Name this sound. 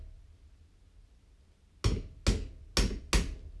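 impact wrench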